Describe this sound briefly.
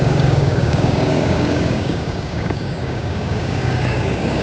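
Street traffic: motor vehicles running past close by.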